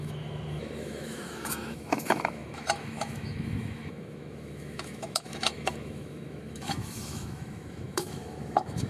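Open-ended spanner clinking and scraping on the steel mounting bolts and bracket of an LED flood light as it is being unbolted: irregular sharp metal clicks, several in quick pairs, over a low steady rumble.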